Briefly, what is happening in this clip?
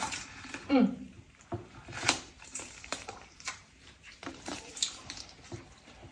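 Irregular clicks and knocks of handling.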